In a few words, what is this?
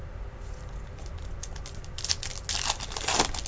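wrapper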